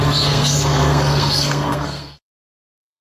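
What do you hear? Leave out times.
Small birds chirping repeatedly, each call a short rising-and-falling note, over a steady low hum.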